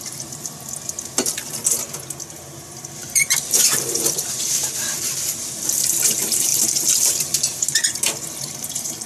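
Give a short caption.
Garlic cloves being peeled by hand.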